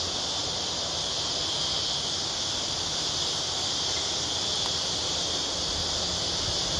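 Steady, high-pitched insect drone, typical of a cicada chorus, over a low haze of wind.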